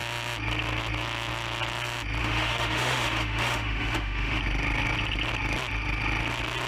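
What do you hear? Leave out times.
Quad (ATV) engine running at a steady, even pace while riding over sand.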